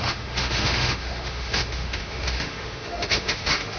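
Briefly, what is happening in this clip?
Many small clicks and scrapes of a metal spoon against a plastic spice jar as powder is scooped out, over a low steady rumble from a lit gas stove burner.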